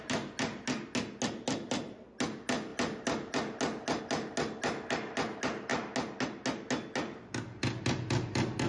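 Rapid, even hammer strikes, about four a second with a short break about two seconds in, landing heavier near the end: a body hammer tapping the dented sheet steel of a Honda Civic's body beside the door opening. The panel is held under tension by a frame-puller chain, and the tapping works the dent back out.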